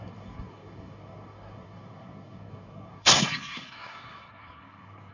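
A single shot from a suppressed .300 Winchester Magnum bolt-action rifle (Ruger American Go Wild with a Yankee Hill suppressor), about three seconds in, with a short echo trailing after it. A faint steady hum runs underneath.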